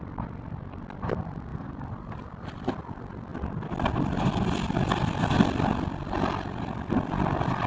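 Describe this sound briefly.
Excavator demolishing a brick and timber-framed apartment building: the machine's engine running under repeated bursts of breaking, scraping and clattering debris as walls and framing come down, with short knocks between the bursts.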